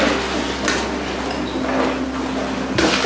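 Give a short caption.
A few faint, scattered taps and clicks over a steady low hum.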